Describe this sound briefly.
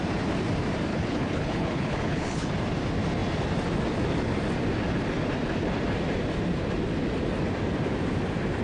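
Norfolk Southern freight train of open hopper cars rolling past: a steady rumble of wheels on rail, with a few faint clicks over it.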